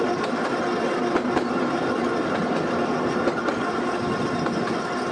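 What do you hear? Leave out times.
Narrow-gauge electric tram running along the track: a steady hum of motor and gearing over the rumble of wheels on the rails, with a few sharp clicks.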